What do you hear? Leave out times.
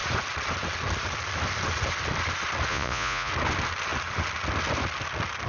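Wind rushing over the microphone of a phone held on a moving motorcycle, with the engine's low rumble underneath.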